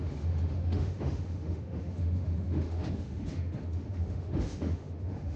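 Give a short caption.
A 71-623-02 low-floor tram running along its track, heard from inside the passenger cabin: a steady, loud low rumble from the running gear and motors.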